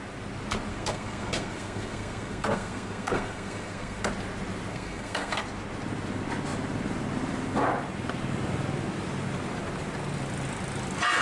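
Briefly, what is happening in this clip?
A cleaver chopping roast chicken on a wooden chopping board.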